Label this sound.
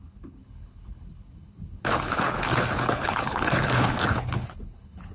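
plastic bag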